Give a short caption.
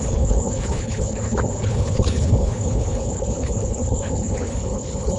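Dogs and a walker moving over a wood-chip and leaf-litter trail and through undergrowth: scattered soft crunching and rustling steps. A steady high insect chorus goes on behind them.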